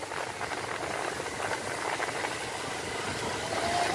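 Vehicle engine running steadily, a low even rumble with rattle.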